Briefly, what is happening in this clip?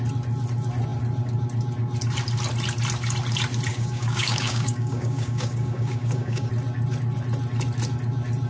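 Wire whisk stirring a thin liquid batter in a metal pan: faint liquid sloshing with a few sharp clicks of the whisk against the pan, over a steady low hum.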